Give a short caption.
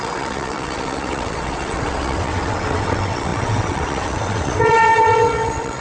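Freight train rumbling alongside.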